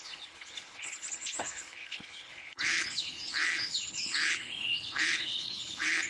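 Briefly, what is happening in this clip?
Animal calls.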